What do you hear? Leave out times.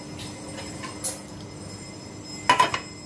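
Kitchen handling sounds: scattered clinks and knocks of a spoon and ceramic bowl on a cutting board.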